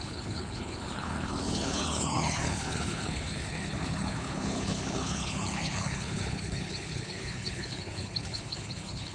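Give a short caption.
Motorbikes passing along a dirt road.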